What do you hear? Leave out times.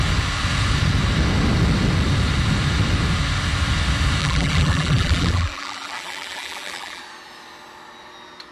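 Electric heat gun blowing steadily with a heavy low rumble as it heats a solder-seal heat-shrink butt connector, melting the solder ring and glue inside.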